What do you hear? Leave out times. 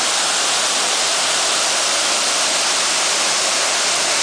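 Waterfall pouring into a rock pool: a loud, steady rush of falling water.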